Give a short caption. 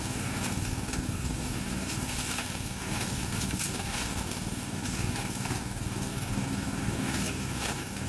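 Zero-turn riding mower's engine running steadily under load as its deck blades cut and shred brush. Scattered sharp cracks and knocks come through as stems and sticks are struck.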